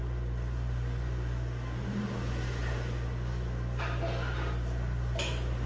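Commercial Auto-Chlor dish machine giving a steady low hum, with short clatters of plastic ware and a dish rack being handled about four seconds in and again near the end.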